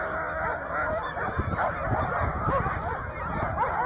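A chorus of many harnessed sled dogs yelping, yipping and howling over one another, eager to run, with wind rumbling on the microphone.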